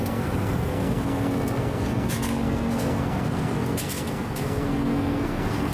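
Slow city traffic close by: cars and a motorcycle creeping past with engines running steadily over a constant road hum.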